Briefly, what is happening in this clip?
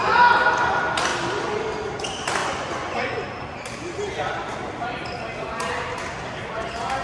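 Badminton rackets striking a shuttlecock during rallies: sharp, irregular clicks. Players' voices and calls echo through a large sports hall.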